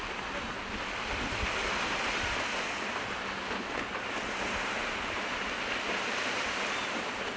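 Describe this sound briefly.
Steady wind and sea noise, with wind on the microphone.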